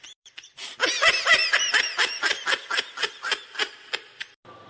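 A person laughing on a phone call: a fit of short, rapid giggling pulses, about four or five a second, that dies away near the end.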